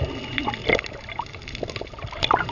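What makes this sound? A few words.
water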